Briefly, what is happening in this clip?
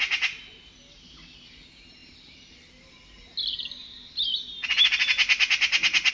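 Eurasian magpie chattering.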